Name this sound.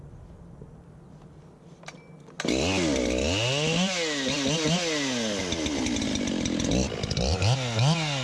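chainsaw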